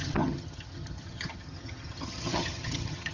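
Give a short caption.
Rain dripping and pattering onto nearby surfaces.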